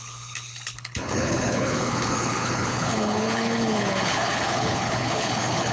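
Handheld butane gas torch being lit: several sharp clicks of its igniter, then the flame catches about a second in and burns with a steady hissing rush.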